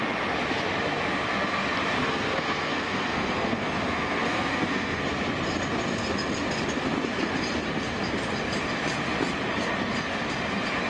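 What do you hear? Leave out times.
A train of empty freight wagons, boxcars and grain hoppers, rolling steadily past close by: a constant rumble and clatter of steel wheels on the rails, with faint high squealing notes now and then.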